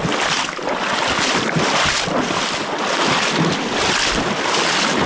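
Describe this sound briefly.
A person wading through a shallow river, the water swishing and splashing in a rhythmic surge with each stride.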